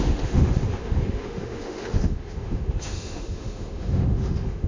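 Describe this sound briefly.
Sheep being handled through a metal sheep weighing and drafting crate: irregular knocks and rattles of the crate and its gates.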